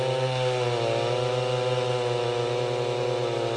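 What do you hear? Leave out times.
Homelite two-stroke chainsaw at full throttle cutting through a round of very hard, dry firewood.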